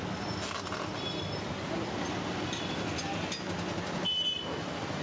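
Busy street traffic: a steady hum of passing motorbikes and cars, with a short high tone about four seconds in.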